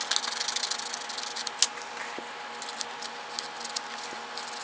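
Small scissors snipping out paper decal prints: a quick run of fine, crisp snips and clicks, densest over the first couple of seconds, with one sharper snip just before two seconds in and sparser cuts after.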